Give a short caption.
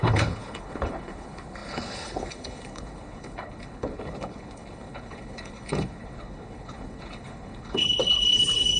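A few knocks and clicks as the engine instrument panel's cover is opened and the ignition key is handled.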